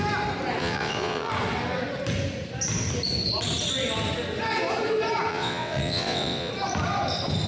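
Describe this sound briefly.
A basketball being dribbled on a hardwood gym floor, with sneakers squeaking and voices from players and spectators echoing in the gym.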